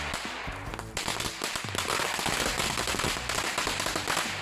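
Two homemade firecracker bombs, each packed with 60 small K0201 firecrackers, going off in a rapid string of sharp cracks. A single bang opens it and a few scattered pops follow; the cracks then crowd together into a dense crackle for about three seconds and stop just before the end.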